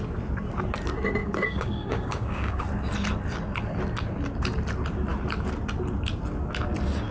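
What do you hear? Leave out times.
Close-miked chewing and mouth smacking of people eating rice and curry by hand, with many irregular sharp clicks.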